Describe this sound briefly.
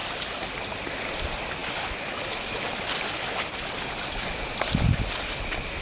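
Tropical beach ambience: a steady high-pitched insect buzz from the trees, with footsteps crunching in sand and a few brief low rumbles of wind on the microphone.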